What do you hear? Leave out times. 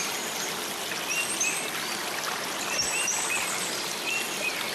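Forest stream running over rocks, a steady rush of water, with a bird calling over and over in short high notes.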